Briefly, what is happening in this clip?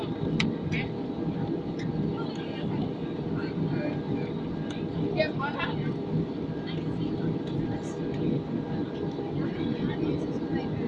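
Steady cabin noise of an Airbus A320-family airliner in cruise: a dense, even low rush of engine and airflow. Faint passenger voices come and go over it.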